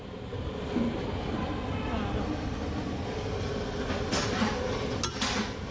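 Steady rumbling roar of a stove under a large aluminium pot of simmering amaranth-tomato curry. Near the end, a metal spatula scrapes inside the pot and taps against it.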